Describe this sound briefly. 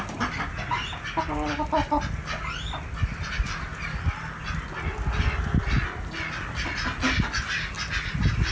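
Brahma chickens calling while they feed.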